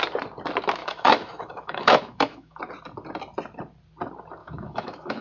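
Cardboard advent calendar door being pried and torn open and a small wrapped toy figure pulled out, a run of irregular crackles, clicks and rustles of card and packaging. The two sharpest cracks come about a second and two seconds in.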